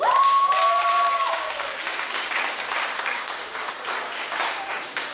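Audience applause in a hall, a dense spread of clapping that fades away near the end. Near the start one long, high held call rings out over the clapping.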